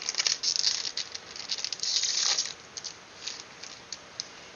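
Trading-card booster pack being torn open: faint crinkling and tearing of the wrapper in two short stretches, then a few light ticks as the cards are handled.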